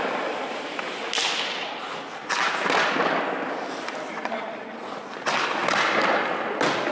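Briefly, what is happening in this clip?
Ice hockey pucks shot one after another with a stick at a goalie.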